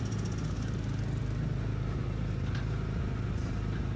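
Small gasoline engine of a Tomorrowland Speedway ride car running steadily while driving along the track, heard from the car's seat.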